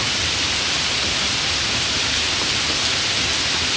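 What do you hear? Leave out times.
Steady, even hiss of rushing water from a rain-swollen stream pouring over a weir.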